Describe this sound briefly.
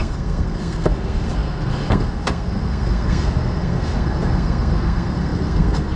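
Steady low rumble of a repair-shop garage, broken by scattered small clicks and knocks.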